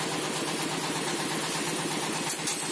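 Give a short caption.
Stationary diesel engine running steadily, driving a belt-driven meat grinder through V-belts and pulleys, with a fast, even firing beat. This is a test run of the grinder machine before use.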